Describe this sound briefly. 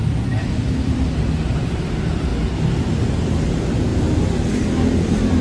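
Road traffic.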